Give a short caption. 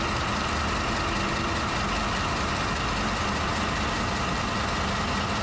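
MTU Friedrichshafen 20V4000 twenty-cylinder diesel prime mover of a CRRC SDA1 locomotive running steadily, heard close up inside the engine compartment as a loud, even drone with a deep low hum.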